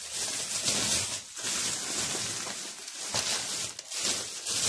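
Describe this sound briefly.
Thin plastic carrier bags rustling and crinkling in irregular flurries as hands rummage through them.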